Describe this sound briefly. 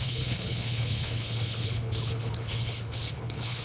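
Aerosol spray can hissing in long bursts with short breaks, over a steady low hum.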